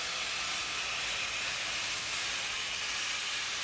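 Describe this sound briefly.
Beyer-Garratt steam locomotive 6029 hissing loudly and steadily as steam blows out around it while it moves off slowly.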